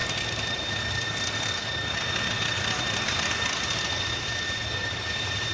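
Steady outdoor background hiss with a constant high-pitched whine running through it.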